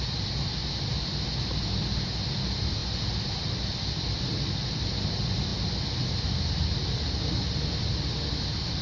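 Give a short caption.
Steady high-pitched insect chorus, cricket-like, with a low rumble of wind or handling underneath and a few faint clicks.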